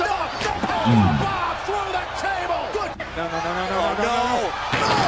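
Wrestling broadcast audio: commentators talking, with the slam of a wrestler crashing through an announce table.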